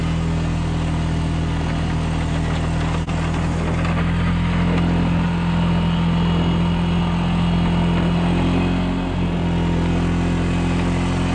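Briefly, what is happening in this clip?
Honda Rancher ATV's single-cylinder engine running steadily under load while its front-mounted blade pushes snow.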